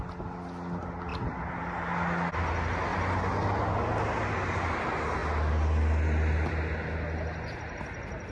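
A motor vehicle passing nearby, its engine and road noise swelling for a few seconds and then fading away.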